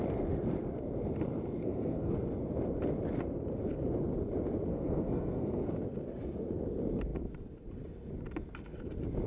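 Mountain bike riding a dirt flow trail: wind rushing over the action camera's microphone together with tyre rumble on the dirt, broken by scattered sharp clicks and rattles from the bike, most of them in the second half.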